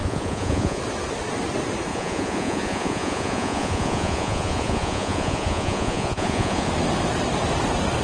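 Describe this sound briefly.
Rushing water of a fast, swollen river below a waterfall.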